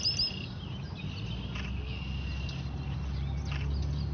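Outdoor ambience: a bird gives a quick run of three or four short high chirps right at the start, over a low steady hum that grows a little louder through the rest.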